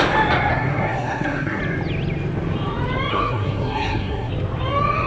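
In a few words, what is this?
crickets and birds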